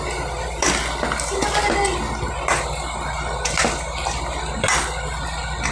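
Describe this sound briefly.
A metal spoon clinking against a stainless steel mixing bowl while stirring a chunky sisig mixture.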